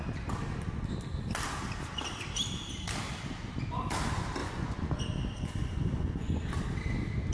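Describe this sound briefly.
Badminton rally.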